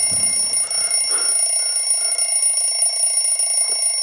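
Mechanical alarm clock ringing loudly and without a break.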